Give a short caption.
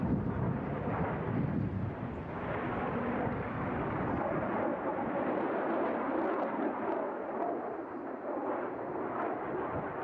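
P-51D Mustang's Packard Merlin V-12 aero engine running loud and rough.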